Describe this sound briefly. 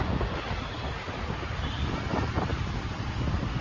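Wind buffeting the microphone of a moving scooter, over the steady noise of city road traffic.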